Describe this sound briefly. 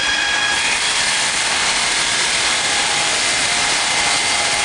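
Water-cooled diamond saw blade of an automatic stone cross-cutter cutting through a granite slab: a steady grinding hiss with high whining tones from the spinning blade. The sound shifts abruptly a few times.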